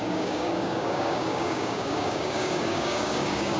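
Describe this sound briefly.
A field of 360 sprint cars racing on a dirt oval, their V8 engines running hard together, the engine notes rising and falling as the cars go through the turns.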